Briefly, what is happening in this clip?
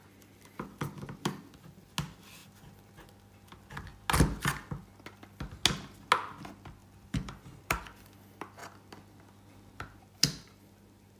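Plastic housing of a Flexi retractable dog leash being pried apart with a screwdriver: irregular clicks, small snaps and knocks of hard plastic and tool.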